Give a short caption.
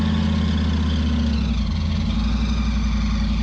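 Drag car engine running loudly at idle.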